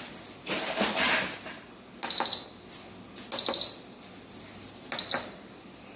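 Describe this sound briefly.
Instant Pot electric pressure cooker's control panel beeping as its buttons are pressed.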